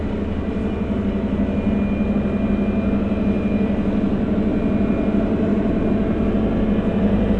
Funkhaus Nalepastr., Berlin - fridge
Funkhau Nalepastr., sound of a fridge, room ambience.
(SD702, Audio Technica BP4025)